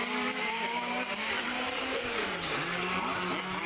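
Brushless electric motor of a 1/5-scale Red Cat Rampage XBE buggy running on a 6S battery, its whine rising and falling with the throttle. The pitch drops about two and a half seconds in and then climbs again.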